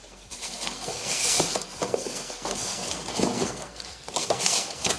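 A cardboard monitor box and its packing being handled and tugged at: irregular rustling, scraping and knocking as the monitor is worked out of the box.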